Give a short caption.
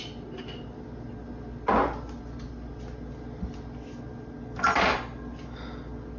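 Metal clinks and knocks of a stainless-steel espresso portafilter being handled and set down on a countertop as ground coffee is dosed into it: scattered single strikes.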